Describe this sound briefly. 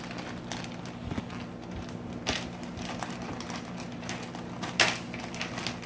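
Clear plastic zip-top bag crinkling and rustling in a child's hands, with crayons shifting inside. There are a few short louder rustles.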